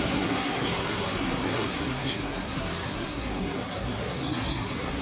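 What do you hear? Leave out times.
Steady city-street background noise: a low traffic rumble from the road, with no distinct events standing out.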